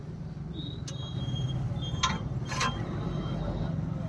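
Thin steel rod scraping and clinking against a hand-operated ring bending jig as it is bent into a curve: a few short clinks and squeaks, the two loudest a little past halfway, over a steady low hum.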